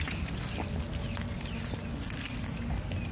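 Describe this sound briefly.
Cats chewing and tearing at raw chicken: irregular wet smacks and sharp clicks of eating, over a steady low rumble.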